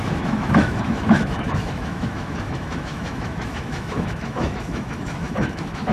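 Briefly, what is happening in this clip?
Narrow gauge passenger train running away into the distance, its carriage wheels clicking irregularly over the rail joints. The rumble fades steadily as it goes.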